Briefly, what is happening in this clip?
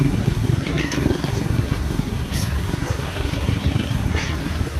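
A steady low rumble, with a few scattered soft clicks and rustles from deer grazing on a heap of cut grass close by.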